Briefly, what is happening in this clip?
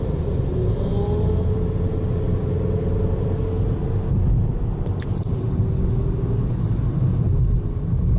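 Road and engine rumble of a car driving at highway speed, heard from inside the cabin.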